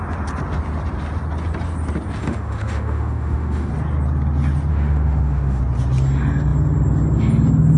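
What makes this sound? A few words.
vehicle engine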